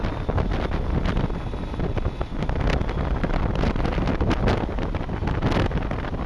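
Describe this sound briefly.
Wind rushing and buffeting over the microphone of a motorcycle-mounted camcorder while a BMW K1200R Sport rides along at a steady road speed, its inline-four engine running underneath at steady moderate revs.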